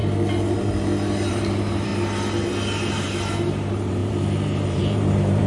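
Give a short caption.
Electric screw oil expeller running while pressing sacha inchi seeds: a steady low hum with a rough, rasping rub on top as the screw crushes the kernels and forces press cake out of the head.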